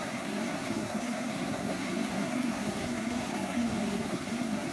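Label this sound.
power shovel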